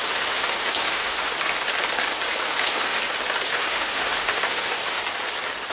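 Steady rain falling on a hard surface: a dense hiss with scattered drop ticks, starting to fade out near the end.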